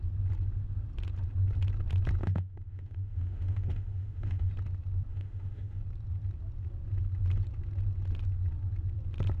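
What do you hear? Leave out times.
Pickup truck driving along a road, heard from its open cargo bed: a steady low rumble of engine and tyres with scattered knocks as the truck goes over bumps.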